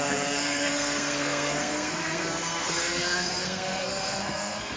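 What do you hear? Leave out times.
A pack of racing karts' two-stroke engines running at high revs, several overlapping engine notes slowly rising and falling in pitch.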